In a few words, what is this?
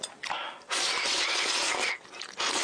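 noodle slurping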